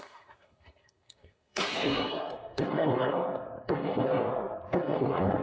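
Smith & Wesson 625 revolver fired in a steady string of five shots about a second apart, starting about two seconds in. Each shot is followed by a long ringing decay.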